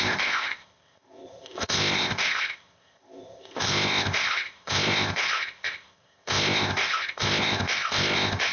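Old two-stroke underbone motorcycle kickstarted over and over, the engine turning over in about seven short rattling bursts with pauses between kicks. It is a long-unused engine being coaxed to start.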